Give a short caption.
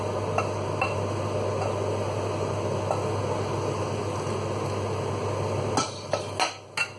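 Wooden spoon knocking and scraping against a stainless steel saucepan as spaghetti is stirred and tipped into an enamel bowl: a run of sharp taps and clinks.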